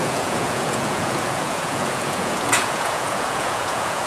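Steady rushing background noise, with one sharp click about two and a half seconds in.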